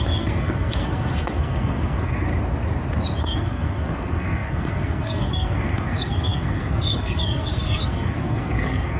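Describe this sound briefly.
Tennis ball being struck by rackets and bouncing on a hard court during a rally.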